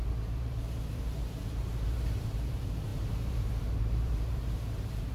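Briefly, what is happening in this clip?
Car driving on a rain-wet highway, heard from inside the cabin: a steady low rumble of engine and road noise with the hiss of tyres on the wet surface.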